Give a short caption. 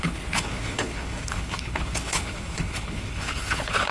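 Light plastic clicks and taps as a laptop keyboard is handled and pressed into the chassis of a Sony Vaio PCG-5G3L.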